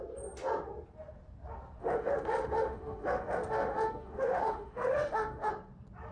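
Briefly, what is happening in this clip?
Dog barking repeatedly in four bouts of quick barks, with short pauses between bouts.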